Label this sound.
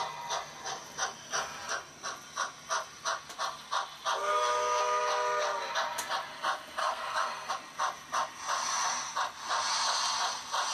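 model locomotive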